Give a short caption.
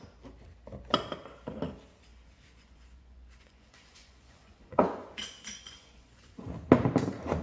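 Metal clinks and knocks of hand tools and scooter engine parts being handled and fitted.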